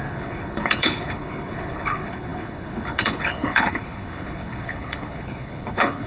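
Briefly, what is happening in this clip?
Irregular metallic clicks and clinks of pliers and drum-brake hardware (shoes, springs, backing plate) being handled while rear brake shoes are fitted on a 1981 K5 Blazer's drum brake.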